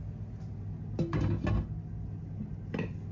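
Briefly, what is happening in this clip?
Spatula scraping and knocking against a cooking pot as steamed rice is turned and fluffed.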